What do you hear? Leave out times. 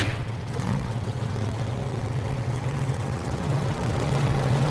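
A supercharged drag car's engine accelerating hard.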